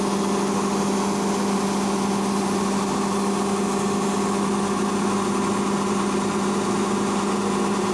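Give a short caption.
Rice combine harvester's engine and unloading auger running steadily, a continuous low droning hum, while threshed rice grain streams out of the auger spout.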